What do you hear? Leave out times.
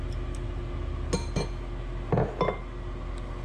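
A metal fork clinks now and then against ceramic and glass bowls as fish fillets are dipped in egg wash and turned in cornmeal. Under the clinks runs a steady low hum.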